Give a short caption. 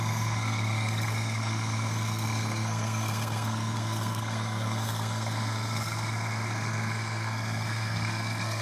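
John Deere 630 combine harvester's 95 hp Perkins diesel engine and threshing machinery running steadily under harvesting load: a continuous low drone with a strong steady hum.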